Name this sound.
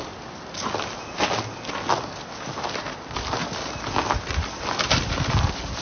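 footsteps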